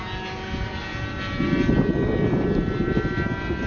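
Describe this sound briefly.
NGH 9cc single-cylinder two-stroke gasoline engine of a radio-controlled model airplane, turning an 11x7 propeller, running in flight. Its note rises and falls in pitch as the plane turns and passes.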